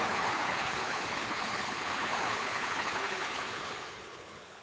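SBB double-deck electric train running past on the rails, a steady rush of wheel and rail noise that fades away from about three and a half seconds in as the train recedes.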